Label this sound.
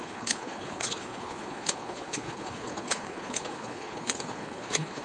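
scissors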